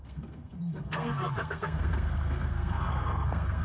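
A vehicle engine comes in suddenly about a second in and runs on loudly, with a low rumble from about two seconds in.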